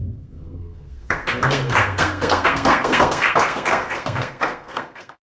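A piano's last held chord is cut off early on. From about a second in, a small group applauds with quick, irregular claps, and the applause stops abruptly near the end.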